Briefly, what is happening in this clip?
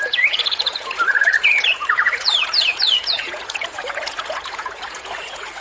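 Small songbirds singing in varied phrases of chirps, fast stuttering trills and short whistles, one phrase after another, over a steady trickle of running water.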